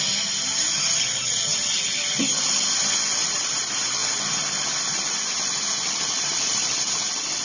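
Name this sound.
dental suction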